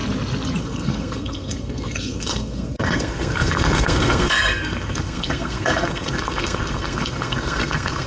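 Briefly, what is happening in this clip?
Food cooking with a steady hiss while utensils clink and knock against pots and dishes.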